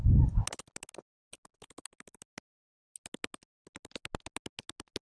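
Hoe working hard, stony soil: a dull thud at the start, then a run of quick, irregular sharp clicks and scrapes as the blade drags through dirt and stones.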